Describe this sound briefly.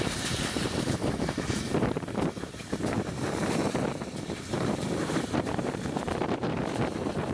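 Heavy wind buffeting the microphone as it is held out of a moving train, over the train's steady running noise.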